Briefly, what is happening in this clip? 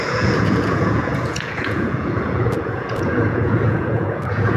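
Seoul Metro Line 7 subway train pulling out of the station and running off into the tunnel.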